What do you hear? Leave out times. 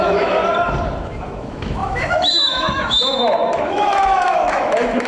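Basketball bouncing and being dribbled on a hardwood gym floor, under near-constant shouting and talking voices from players and spectators.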